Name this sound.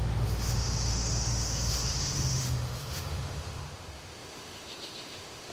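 insect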